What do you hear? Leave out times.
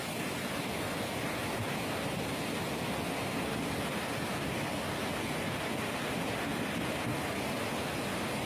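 Steady rushing noise of muddy floodwater pouring down a road.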